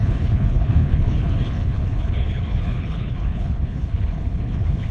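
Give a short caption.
Wind rushing over the microphone of a camera carried by a paraglider pilot in flight.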